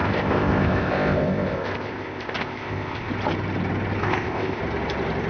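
Dive boat's engine running, a steady low hum over a haze of water noise.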